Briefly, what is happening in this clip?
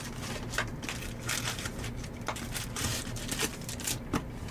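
A small cardboard trading-card box being handled and torn open by hand: scattered small clicks, scrapes and crinkles of paperboard, over a faint steady low hum.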